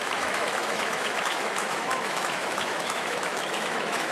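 Crowd applauding steadily, with some voices mixed in.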